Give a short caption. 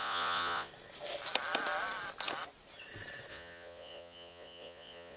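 Insects buzzing and chirping in grassland: several high, steady tones that start and stop.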